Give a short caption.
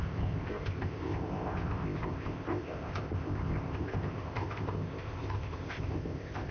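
Amusement-park toy train running on its track: a steady low rumble with irregular clicks of the wheels over the rail joints.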